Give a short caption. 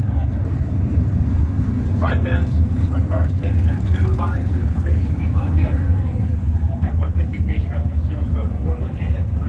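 A field of 410 sprint cars' V8 engines running at pace-lap speed, a steady low rumble, with people talking nearby.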